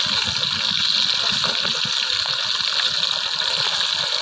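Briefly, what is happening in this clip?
Fish pieces frying in hot oil in a cauldron over a wood fire.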